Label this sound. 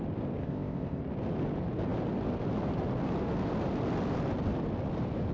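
wind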